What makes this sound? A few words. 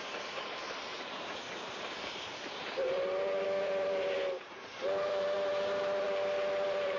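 steam whistle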